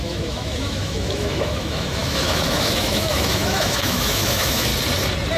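Wind rumbling on the microphone, with scattered voices. From about halfway a hiss builds as cycle speedway bicycles ride past close by on the shale track.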